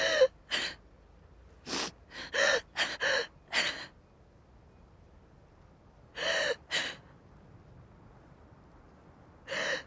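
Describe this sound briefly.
A young woman sobbing.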